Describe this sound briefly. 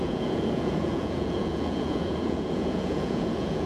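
Stockholm metro C14 train car running steadily between stations, heard from inside: a continuous dense rumble of wheels on rail.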